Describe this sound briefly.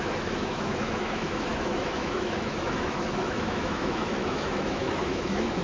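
A steady rushing noise, like running water.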